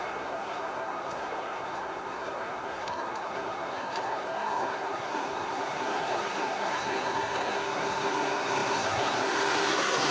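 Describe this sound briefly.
City street traffic: a steady wash of passing cars.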